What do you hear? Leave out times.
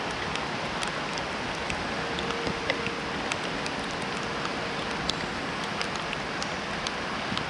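Heavy rain pouring steadily: an even hiss dotted with scattered sharp ticks of drops striking nearby surfaces.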